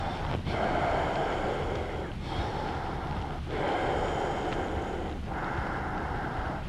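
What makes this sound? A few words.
breathing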